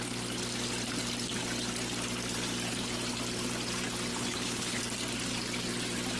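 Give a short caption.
Water running and bubbling steadily into a goldfish tub, with a steady low hum underneath.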